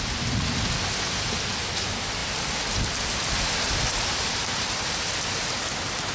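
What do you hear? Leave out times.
Heavy thunderstorm rain pouring steadily.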